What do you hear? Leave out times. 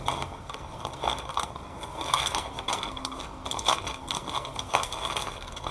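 Small clear plastic bag of heat-shrink tubing crinkling as it is handled and opened, in irregular crackles, over a low steady hum.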